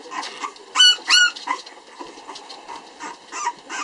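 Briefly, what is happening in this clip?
French bulldog puppies whining and yipping in short pitched calls.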